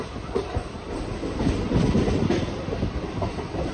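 Mumbai suburban local train running on the rails, heard from inside the coach at the open doorway: a steady rumble with wheels clattering over rail joints, getting louder for a moment about halfway through.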